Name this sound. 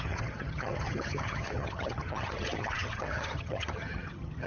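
swimming splashes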